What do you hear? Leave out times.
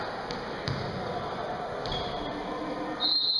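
Basketball game ambience in a gym: the ball bouncing, sneakers squeaking on the court, and voices echoing in the hall.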